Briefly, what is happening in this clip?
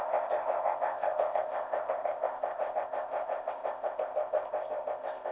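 Sound-fitted O gauge model of a Stanier Black 5 steam locomotive, its DCC sound decoder playing a steady rhythm of exhaust beats that slowly fades as the train pulls away.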